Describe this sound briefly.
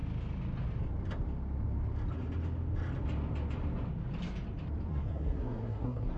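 Tractor engine running steadily as it drives, with a low rumble and frequent knocks and rattles from the loader and its load.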